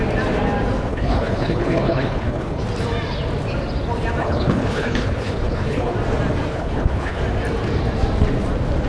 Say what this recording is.
Sound effects > Human sounds and actions
20250326 CarrerdeSantAdria Humans Traffic Construction Monotonous
Urban Ambience Recording in collab with Martí i Pous High School, Barcelona, March 2025, in the context of a sound safari to obtain sound objects for a sound narrative workshop. Using a Zoom H-1 Recorder.
Construction, Humans, Monotonous, Traffic